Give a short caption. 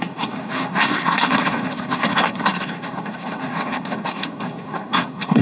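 Plastic clicks, snaps and scraping as a car rear-view mirror's housing is handled and pressed back together around its circuit board.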